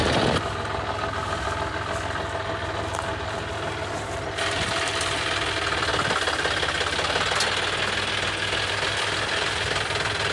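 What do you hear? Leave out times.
John Deere 5050 E tractor's three-cylinder diesel engine running steadily at low speed.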